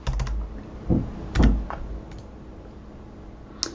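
A few separate keystrokes on a computer keyboard, spread out with gaps, then a single sharp click just before the end.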